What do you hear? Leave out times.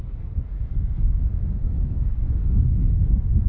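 Wind buffeting the microphone.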